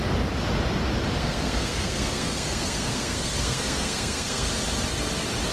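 Waterfall plunging into a rock pool close by: a loud, steady rush of falling water.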